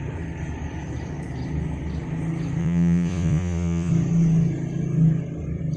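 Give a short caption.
Low, steady rumble of a motor vehicle passing.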